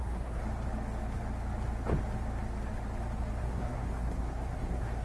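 Chevrolet Niva's four-cylinder engine running steadily as the car drives off-road, with a sharp knock about two seconds in and a fainter click near the end.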